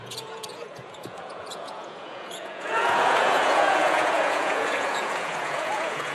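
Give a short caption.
Basketball game action in an arena: the ball bouncing on the court with short sharp clicks of play.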